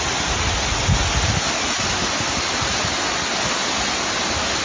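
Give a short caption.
Steady rushing of a waterfall spilling off a rock ledge into a pool below.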